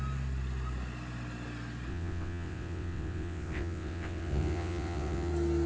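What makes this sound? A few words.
loader engine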